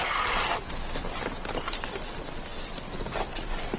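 Irregular knocks and scrapes of hand tools working hard rock and loose rubble, with a hiss in the first second.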